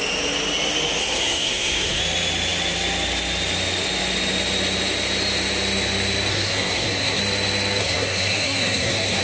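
Spindle of an ALTCK65DY CNC turning and milling machine spinning its chuck up to 4000 rpm. A high whine keeps rising slowly in pitch as the spindle nears full speed, then holds steady from about halfway on, over a steady low hum.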